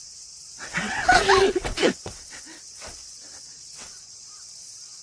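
A steady high chorus of insects, with faint repeating chirps. About half a second in, a person's voice breaks in for about a second with a short, strained outburst, followed by a few faint clicks.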